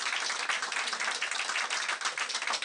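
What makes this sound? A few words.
audience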